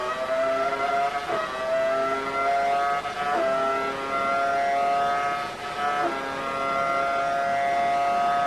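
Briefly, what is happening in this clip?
Formula 1 car's Acer-badged Ferrari V10 engine at full throttle, heard onboard.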